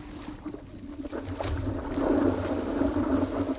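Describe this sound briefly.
Water rushing and slapping against the nose of a stand-up paddleboard running through choppy sea, with splashes from paddle strokes and wind buffeting the microphone.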